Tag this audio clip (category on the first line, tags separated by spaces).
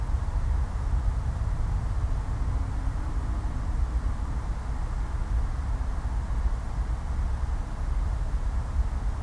Soundscapes > Nature
field-recording phenological-recording raspberry-pi soundscape alice-holt-forest meadow natural-soundscape nature